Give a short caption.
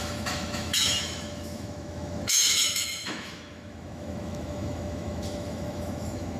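Steel frame scaffolding clanking and scraping as workers climb and shift on it.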